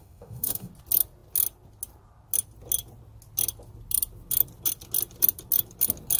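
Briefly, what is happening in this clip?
Hand ratchet wrench clicking as bolts are run down and tightened.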